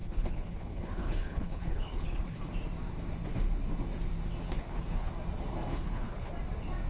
Yangmei, Taoyuan County - Local Express
from Fugang Station to Yangmei Station, Sony PCM D50+ Soundman OKM II